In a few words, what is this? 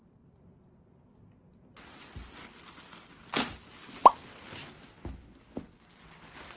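shopping bag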